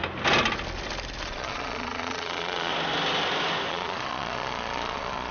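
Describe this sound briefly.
Mini excavator running steadily under load as its bucket digs through soil.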